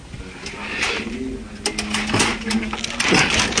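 Handling noise of a phone camera being moved about: a run of clicks, knocks and rubbing that starts about two seconds in and grows louder toward the end. A person says a low "mm-hmm" at the very end.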